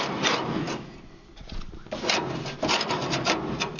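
Sheet-steel plates being handled against a car floor panel: irregular scraping and knocking of metal on metal as they are slid and pressed into position, with a quieter spell about a second in.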